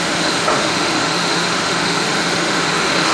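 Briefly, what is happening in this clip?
Kenwood stand mixer's motor running steadily as its balloon whisk beats eggs and sugar into a pale, foamy génoise batter.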